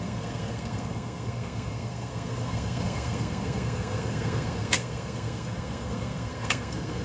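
Induction cooktop humming steadily under a pot of chicken cooking in soy sauce. A plastic ladle gives two light clicks against the pot, about five seconds in and again near the end.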